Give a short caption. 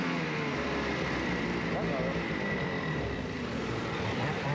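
Two-stroke snowmobile engines running.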